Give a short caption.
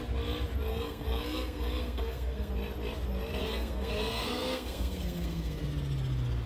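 American muscle car engine at high revs during burnouts, rear tyres spinning. The revs are held high.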